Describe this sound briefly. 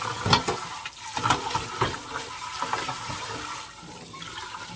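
Kitchen tap running steadily onto dishes in a stainless steel sink as they are rinsed by hand.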